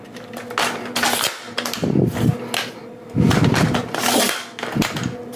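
Tripod and fluid video head being handled and fitted together: a string of sharp clicks and knocks from their plastic and metal parts, with some rubbing and rustling in between.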